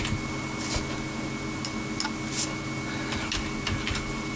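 Scattered, irregular clicks of a computer keyboard and mouse as numbers are typed into a settings field, over a faint steady hum.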